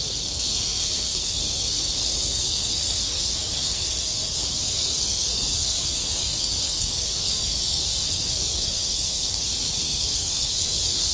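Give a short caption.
Steady high-pitched insect chorus, an even hiss with no breaks, over a faint low rumble.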